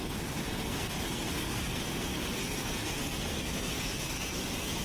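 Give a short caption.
Water rushing out of a dam's sluice outlets and churning in the stilling basin below: a steady, unbroken rushing noise.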